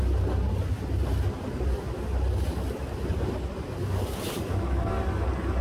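Wind buffeting the microphone aboard a moving water taxi, over the low rumble of its engine and water washing along the hull. A brief hiss comes about four seconds in.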